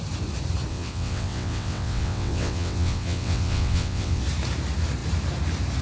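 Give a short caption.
Dry powdered cleanser (Ajax mixed with baking soda) shaken and sifting out of a stainless steel bowl onto a powder-covered surface: a steady gritty rubbing hiss of fine grains.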